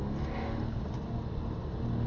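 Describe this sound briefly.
Porsche 997 Turbo's twin-turbo flat-six through a Cargraphic exhaust, heard from inside the cabin while driving hard on track, its note repeatedly rising and falling as it pulls through the revs and changes gear.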